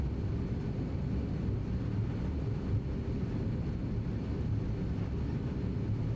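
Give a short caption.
Cabin noise inside an Airbus A330-300 airliner taxiing: a steady low rumble of the engines at taxi power and the aircraft rolling along the taxiway, unchanging throughout.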